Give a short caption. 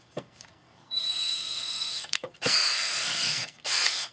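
DeWalt cordless drill spinning with no load in a series of trigger pulls: a few short blips.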